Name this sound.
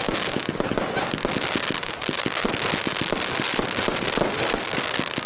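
fireworks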